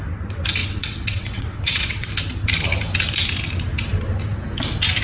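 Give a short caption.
Irregular clicks and snips of a cutting tool working through the outer jacket of a WBT audio signal cable to lay bare its shield, with a low steady hum underneath.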